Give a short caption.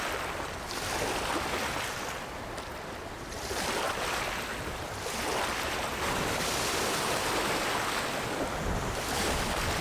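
Small lake waves washing onto the shore, with wind gusting over the microphone.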